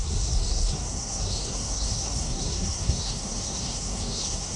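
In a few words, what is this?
golf driver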